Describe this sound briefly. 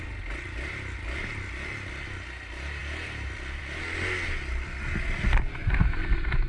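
Motorcycle riding over a rough trail, its engine running under a steady rumble.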